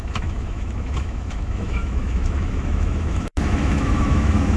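Car driving along a paved road, heard from inside the cabin: a steady low rumble of engine and tyres, cutting out for an instant about three and a half seconds in.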